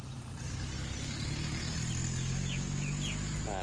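A low, steady engine drone that grows slightly louder, with a few short high chirps about halfway through.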